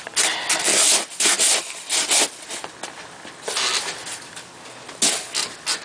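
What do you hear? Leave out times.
Snow shovel scraping along a concrete walkway and scooping heavy snow.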